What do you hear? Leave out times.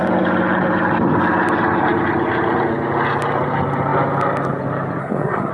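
Single-engine propeller firefighting air tanker flying low overhead.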